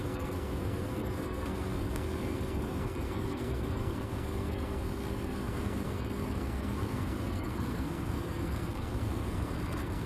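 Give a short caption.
A 1.6-litre Spec Miata's four-cylinder engine, heard from inside the car on track.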